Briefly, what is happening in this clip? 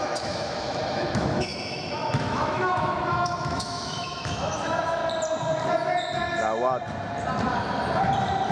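A basketball being dribbled on a hardwood gym floor, with many short high sneaker squeaks as players move, in a reverberant hall.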